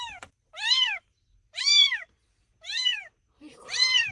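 A tiny kitten meowing: five high, arching cries, each rising then falling, about a second apart, the last as it is lifted by hand.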